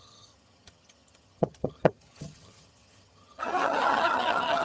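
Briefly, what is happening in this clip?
A sleeping man's faint wheezy breath.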